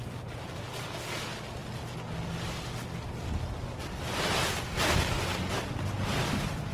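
Wind buffeting the microphone while the Dyneema fabric of an ultralight trekking-pole tent rustles and crinkles as it is unfolded and lifted. There are louder swells of crinkling about halfway through and a short sharp rustle near the end.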